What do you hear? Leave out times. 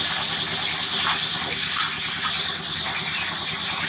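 Steady high outdoor background hiss.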